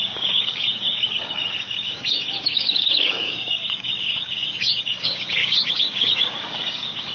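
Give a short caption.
A flock of birds calling: many short high chirps overlapping in a continuous chatter that swells and fades.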